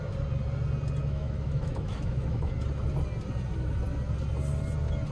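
Volvo L60H wheel loader's diesel engine running steadily, heard from inside the cab as it drives, a low drone with a faint whine that rises and falls slightly.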